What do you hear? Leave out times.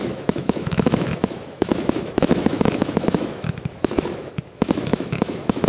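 Fireworks display.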